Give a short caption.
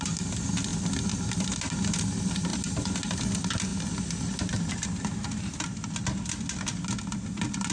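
Wood fire crackling inside homemade steel camping stoves, with irregular snaps and pops.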